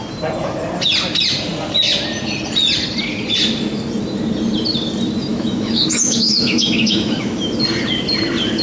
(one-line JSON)
{"title": "Rue Keyenbempt, Uccle, Belgique - finally peace 3", "date": "2020-03-08 10:20:00", "latitude": "50.79", "longitude": "4.32", "altitude": "32", "timezone": "Europe/Brussels"}